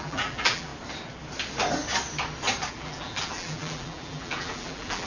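Scattered light clicks and knocks from a toddler climbing on a plastic baby swing and gripping its frame.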